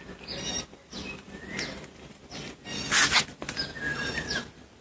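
Small birds chirping faintly, short quick downward chirps repeating every half second or so, with one brief loud noise a little past the middle.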